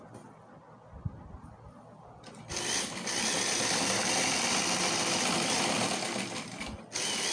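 Electric sewing machine stitching a seam in trouser fabric. It starts about three seconds in, gathers speed, then slows and stops about a second before the end.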